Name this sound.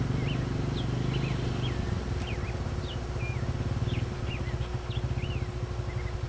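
bird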